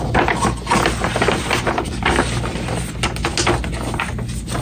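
Large printed paper poster rustling and crackling as it is handled and folded: a run of short, irregular crinkles that thin out after about four seconds.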